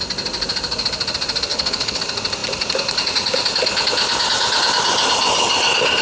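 Small live-steam garden-railway locomotive chuffing, its rapid, even exhaust beats growing louder as it comes close and passes.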